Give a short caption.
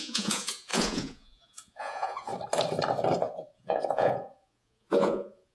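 Carrot chunks being picked up from a ceramic dish and fed into a slow juicer.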